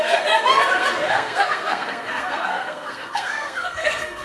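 Audience laughing in a hall: many overlapping chuckles and laughs that swell and ebb.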